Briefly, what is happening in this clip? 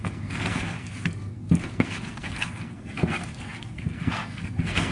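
Raw chicken wings and thighs mixed by hand in a wet seasoning coating in a plastic bowl.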